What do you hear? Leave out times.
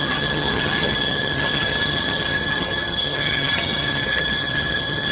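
Steady, high-pitched drone of forest insects at two fixed pitches.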